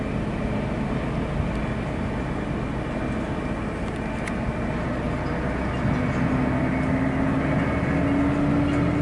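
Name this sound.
haul truck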